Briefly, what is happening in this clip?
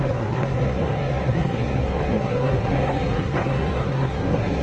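Outrigger boat's engine running steadily underway, with wind buffeting the microphone.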